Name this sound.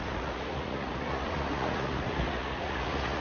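waves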